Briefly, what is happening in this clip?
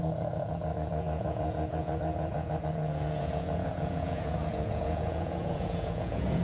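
Modified Japanese sports car engines pulling away at low speed, one after another: a steady exhaust note held at low revs for most of the time.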